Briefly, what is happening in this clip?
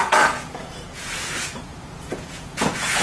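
Hand tools handled on a wooden workbench: a few sharp metallic clacks and knocks as a square or similar metal layout tool is set down and picked up.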